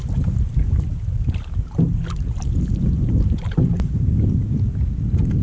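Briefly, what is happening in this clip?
Canoe being paddled on a lake.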